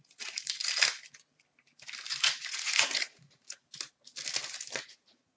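Wrapper of an Upper Deck Series 2 hockey card pack being torn open and crinkled by hand, in several faint rustling bursts, the longest lasting over a second about two seconds in.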